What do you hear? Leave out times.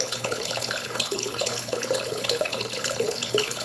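A thin stream of water from a pipe spout pouring steadily into a goldfish pool, a continuous splashing trickle full of small irregular plinks.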